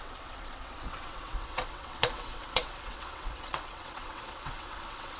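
Marinated LA galbi (cross-cut beef short ribs) frying in its soy-based marinade in a pan, a steady hiss of cooking, with a few sharp clicks of metal tongs against the meat and pan around the middle.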